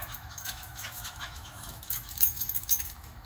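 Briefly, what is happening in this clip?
A Shih Tzu puppy and an older dog playing on a concrete patio.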